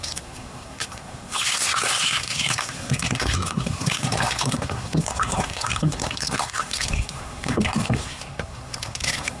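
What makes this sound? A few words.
rooster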